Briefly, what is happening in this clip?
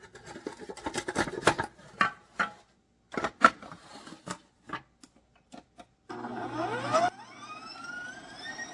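Clear plastic pouring shield knocking and clicking as it is fitted onto a KitchenAid stand mixer's steel bowl.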